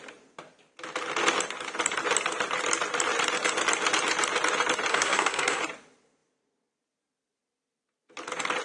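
Hand-cranked plastic circular knitting machine being turned, a fast, dense clicking clatter as the needles run round the cam track. The clatter breaks off for about two seconds near the end and then starts again.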